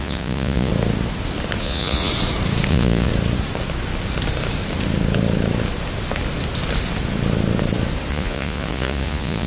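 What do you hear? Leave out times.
Domestic cat purring steadily.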